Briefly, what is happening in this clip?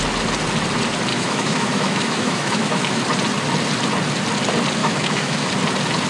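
A steady soft hiss with a fine, even patter, the sound of light rain falling.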